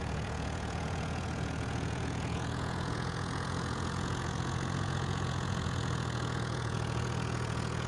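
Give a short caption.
Fiat 480 tractor's diesel engine running steadily, driving a wheat thresher, with the thresher's continuous running noise over the engine.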